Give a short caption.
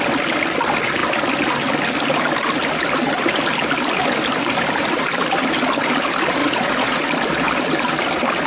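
Aquarium filter's return water trickling and splashing steadily into the tank, with a fine crackle of small bubbles.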